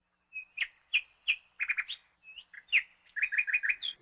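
Bird chirping: short, sharp chirps, some single and some in quick runs of three or four, starting about half a second in.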